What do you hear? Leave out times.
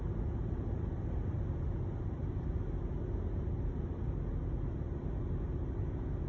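Steady low rumble of a car driving at highway speed, heard from inside the cabin: tyre, engine and wind noise.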